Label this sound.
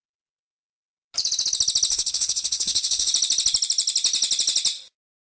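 crested shrikejay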